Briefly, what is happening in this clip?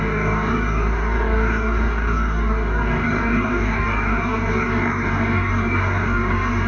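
Motorcycle engine running at cruising speed on the road, heard from the bike itself, with wind and road rush over it; the engine note holds steady and shifts a few times as the throttle changes.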